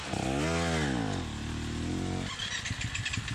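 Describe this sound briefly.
Enduro motorcycle engine under way off-road, its revs rising and falling again and again with the throttle.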